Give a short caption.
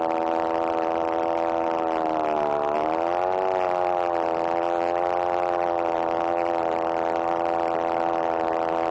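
Two-stroke chainsaw in a chainsaw mill running at full throttle as it rips a plank lengthwise through a red cedar log.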